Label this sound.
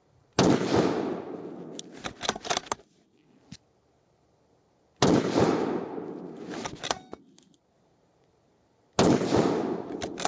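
rifle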